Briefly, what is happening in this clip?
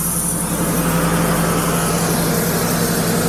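Wood-Mizer LT35 bandsaw sawmill's engine running steadily.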